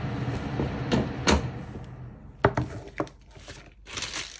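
Light knocks and clicks of icing piping bags being handled and set down on a tabletop, with a short plastic rustle near the end. A low steady hum runs under the first two seconds.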